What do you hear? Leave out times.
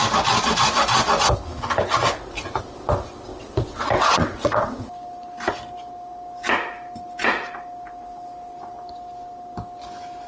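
Kitchen knife cutting pumpkin on a wooden cutting board.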